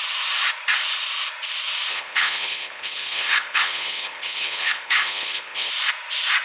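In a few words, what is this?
airbrush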